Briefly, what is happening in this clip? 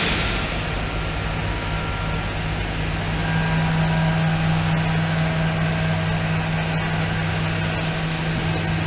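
Steady low hum of running factory machinery, with two steady low tones held throughout.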